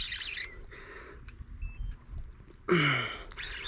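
Birds chirping in the background, with a short voiced exclamation that falls in pitch about three seconds in.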